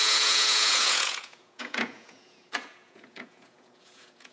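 Cordless electric ratchet spinning steadily as it loosens a radiator hose clamp, stopping about a second in. A few light clicks and knocks follow as the clamp and hose are handled.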